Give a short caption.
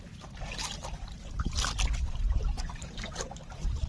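Sea water sloshing and splashing against the hull of a small fishing boat in irregular surges, with a low rumble underneath.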